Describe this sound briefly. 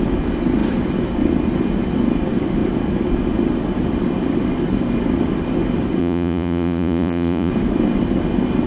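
Calico kitten purring: a steady low rumble.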